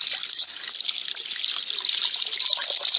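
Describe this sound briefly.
Tap water running in a steady stream into a metal bowl of raw chicken pieces, splashing as hands rub and turn the meat to wash it.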